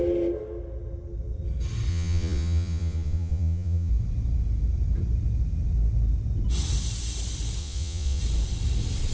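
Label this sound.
steam locomotive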